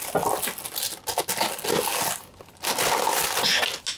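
Clear plastic bag crinkling in irregular bursts as a pair of wooden gymnastic rings is pulled out of it, with a short pause a little past halfway.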